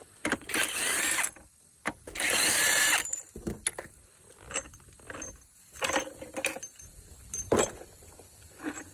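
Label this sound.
impact wrench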